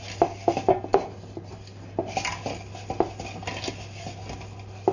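Dark metal baking tin being handled and greased with oil: irregular light clinks and knocks of metal against metal and the countertop.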